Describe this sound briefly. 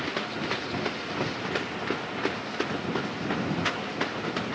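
A moving steam-hauled passenger train heard from inside a carriage at an open window: regular sharp clicks of the carriage wheels passing over the rail joints, over steady running noise.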